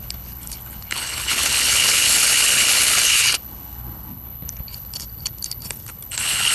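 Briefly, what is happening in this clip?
180-grit sandpaper rubbed by hand on a stainless steel brake caliper slide pin, in long stretches of scratchy hiss that start and stop abruptly, with short pauses between. The sanding is taking corrosion off the pin so it slides freely in the caliper.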